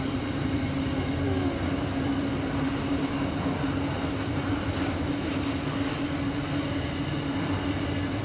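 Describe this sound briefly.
Long container freight train rolling past: the steady rumble of its loaded container wagons on the track, with a constant low drone and a few faint clicks from the wheels.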